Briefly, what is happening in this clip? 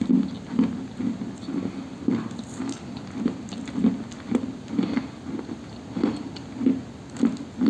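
Dry, soft orange-yellow 'Apricot' clay being bitten and chewed close to the microphone.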